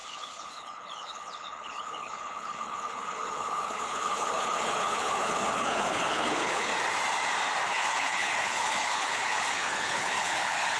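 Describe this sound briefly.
Czech Railways class 362 electric locomotive and its passenger coaches approaching and passing close by.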